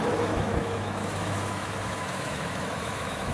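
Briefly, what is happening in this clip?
Sugar cane train: loaded cane bins rolling past with a fast run of wheel clicks over the rail joints.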